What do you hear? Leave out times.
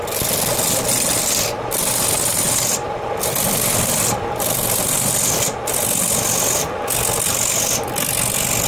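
Turning tool cutting into a redwood blank spinning on a wood lathe.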